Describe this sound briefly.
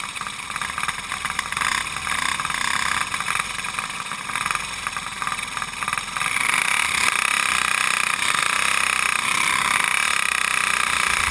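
Racing go-kart's Briggs & Stratton Raptor engine running, heard onboard.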